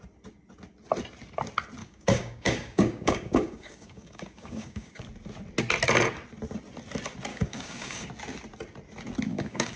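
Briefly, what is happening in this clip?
Scissors cutting and scraping at packaging, with scattered sharp clicks.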